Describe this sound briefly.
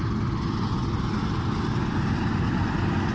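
Claas Lexion 470 combine harvester at work in a grain field, its engine and threshing machinery running steadily.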